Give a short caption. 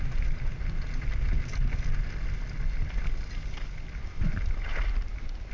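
A mountain bike rolling fast down a rough dirt singletrack: steady rumble of wind on the camera microphone and tyres on the trail, with sharper knocks and rattles as the bike goes over bumps.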